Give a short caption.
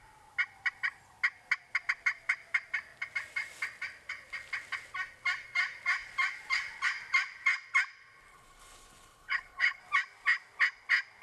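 Turkey pot call with a crystal playing surface over a carbon fiber soundboard, scratched with a dymondwood striker, making sharp popping turkey yelps.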